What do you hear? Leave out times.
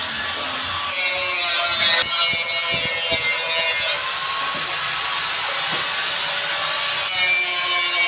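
Handheld angle grinder working the metal of a truck radiator tank, a loud abrasive whine. It comes in several passes with short let-ups between.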